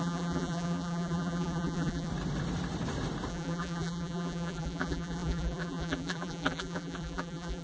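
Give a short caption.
Truck engine running steadily at low speed, heard from inside the cab.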